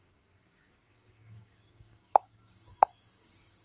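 Two short, sharp taps about 0.7 s apart, a fingertip tapping the phone's touchscreen, picked up by the phone's own microphone over faint room tone.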